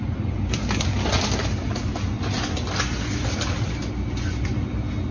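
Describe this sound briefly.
A steady low hum.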